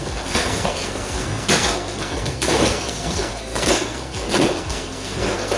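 Plastic wrapping on a new mattress rustling and crinkling as it is handled and pulled open, with several sharper crackles.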